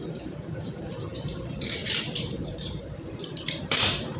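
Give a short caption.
Hands handling the trimmer's packaging and small plastic parts: a string of light clicks and rustles.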